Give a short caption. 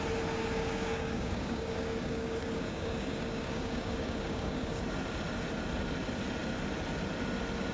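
Steady road and engine noise of a vehicle driving through a road tunnel, heard from inside the vehicle.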